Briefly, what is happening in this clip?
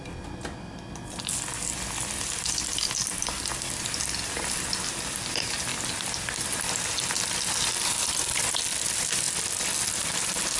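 Filo-wrapped samosas deep-frying in hot oil.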